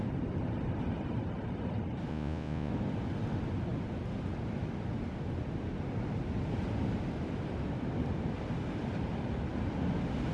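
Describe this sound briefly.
Sea surf surging and churning through a narrow rock surge channel.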